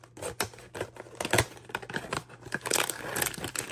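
A cardboard blind box being opened by hand: sharp tearing and clicking as the strip and flaps give way. Then, from about three seconds in, a denser crinkling as the foil bag inside is handled.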